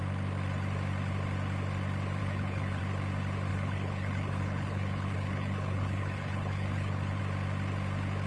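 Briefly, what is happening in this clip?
Truck engine idling steadily with a deep, even hum, a recorded engine sound laid over the picture.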